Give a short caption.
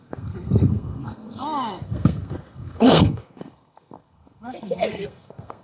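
Boys calling out and shouting during a football kickabout on a dirt path, with scuffing footsteps and sharp knocks of the ball being kicked.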